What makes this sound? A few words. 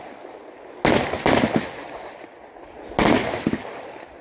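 fireworks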